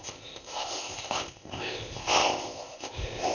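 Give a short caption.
Blue wrap being torn and pulled off the outside of a PVC drainpipe by hand: irregular tearing and rustling.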